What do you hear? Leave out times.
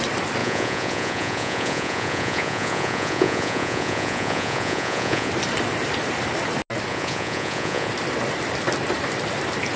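Heavy rain falling steadily on trees and grass, an even hiss.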